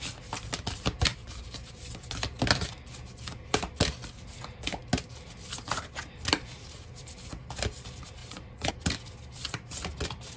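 A deck of oracle cards being shuffled by hand: an irregular run of sharp card snaps and slaps.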